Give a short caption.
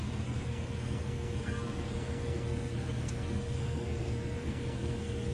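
Combine harvester running steadily while harvesting corn, heard from inside the cab: a constant low engine and threshing rumble with a steady hum.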